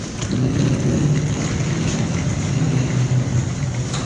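Rolling suitcase wheels rumbling steadily over a hard, smooth floor, starting about half a second in.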